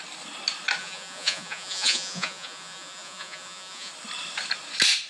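Scattered light clicks from handling the adjustable folding stock of a Tippmann Sierra One paintball marker, then one loud, sharp snap about four and a half seconds in.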